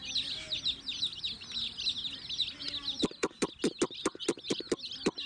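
Many chicken chicks peeping without pause in high, falling chirps. From about halfway through, a rapid run of sharp clicks, about five a second, sounds over the peeping.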